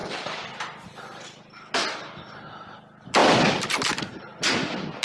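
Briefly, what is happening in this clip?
A string of gunshots from a long gun fired during a practical shooting stage. Each is a sharp report with a short echo tail. They come at uneven intervals.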